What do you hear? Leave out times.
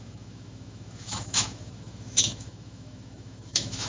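Monofilament nylon gill-net meshes being cut with a knife: about six short, sharp snips at uneven intervals as strands are pulled taut and severed one by one, over a faint low hum.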